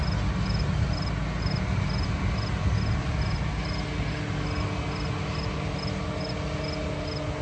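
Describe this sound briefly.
Self-propelled forage harvester running in a cornfield, chopping whole corn plants for silage and blowing them into a wagon: a steady low machine drone.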